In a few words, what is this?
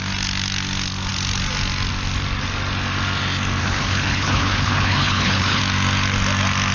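ATV engine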